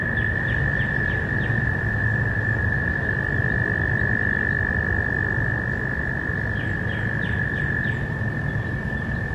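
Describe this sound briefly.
Frogs calling.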